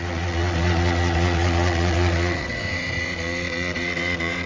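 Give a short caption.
Sport motorcycle engines revving and accelerating as riders pull wheelies. The sound changes abruptly a few times as separate short clips are joined.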